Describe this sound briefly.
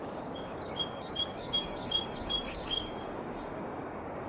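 Birdsong over a steady background hiss.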